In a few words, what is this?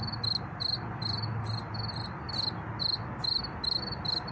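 cricket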